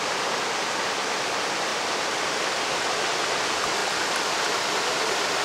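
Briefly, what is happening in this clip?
Steady rush of river water pouring over a low, wide waterfall ledge.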